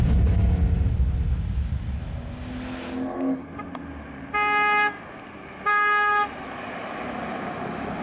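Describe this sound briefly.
Bugatti Type 35 replica with a Triumph four-cylinder engine driving past.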